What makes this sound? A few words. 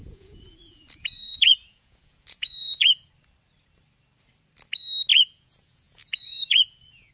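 prinia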